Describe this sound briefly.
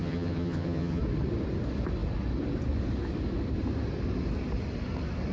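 Steady low rumble of outdoor city ambience.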